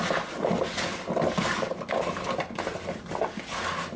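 Oiled chunks of chopped root vegetables being tossed by hand in a mixing bowl: irregular knocks and rattles of the pieces against each other and the bowl.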